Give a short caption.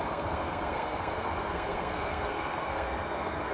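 Steam locomotive venting a long jet of steam sideways, typical of a boiler blowdown.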